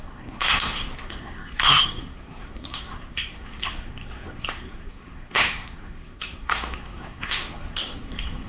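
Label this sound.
slurping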